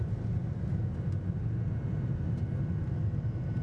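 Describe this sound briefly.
Boeing 737-800's CFM56-7B turbofan engines at takeoff thrust, heard from inside the cabin as a loud, steady rumbling roar with faint whining tones above it, through the takeoff roll and initial climb.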